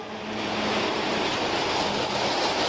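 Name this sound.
truck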